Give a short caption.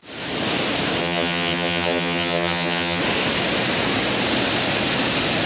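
Loud, steady rush of water spilling over a low concrete weir and cascading down a waterfall.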